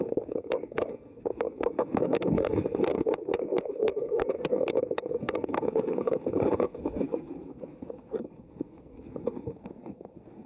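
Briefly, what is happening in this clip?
Knocks and clatter in a small wooden boat over a steady low hum.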